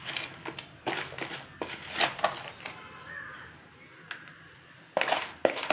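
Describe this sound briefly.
Crumbly potting soil crunching and crackling as it is handled and pressed into a pot, in two spells of quick, sharp crackles.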